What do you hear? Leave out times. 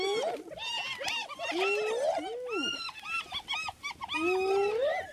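A pack of spotted hyenas calling all at once while they mob a lion: many overlapping short squeals, with several long rising whoops.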